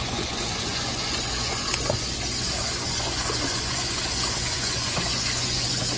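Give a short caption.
Water trickling steadily from a small rock waterfall into a backyard pool.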